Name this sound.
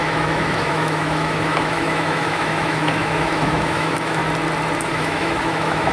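blender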